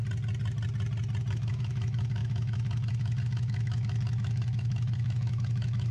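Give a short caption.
Red rat-rod pickup's exposed engine running at low speed as the truck rolls slowly by, a loud, steady, low-pitched engine note.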